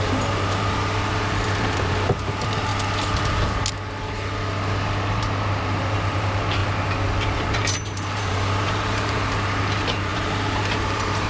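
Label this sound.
engine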